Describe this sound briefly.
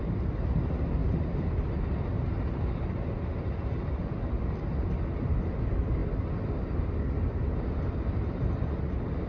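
Steady rumble of a passenger train running at speed, the wheels on the rails heard from inside the coach.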